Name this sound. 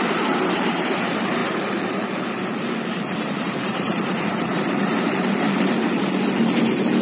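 truck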